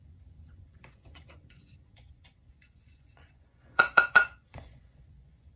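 Three quick, sharp clinks of hard makeup items knocking together, with a fainter clink just after, about two thirds of the way in. A few faint ticks of handling come before them.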